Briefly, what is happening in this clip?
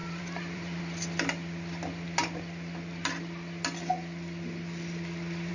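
Spatula stirring and scraping upma in a metal kadai, with scattered clicks of the spatula knocking the pan over a light sizzle.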